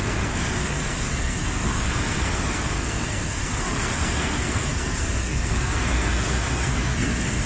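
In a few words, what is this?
rowing machine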